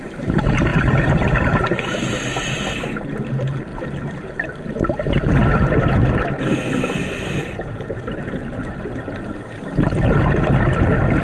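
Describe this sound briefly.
Scuba diver's regulator breathing underwater.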